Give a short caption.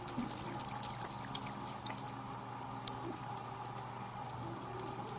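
Thin stream of water running from a bathroom tap into the sink, broken by irregular sharp splashy clicks as a cat laps at the stream, thickest in spells in the latter half, over a steady hum.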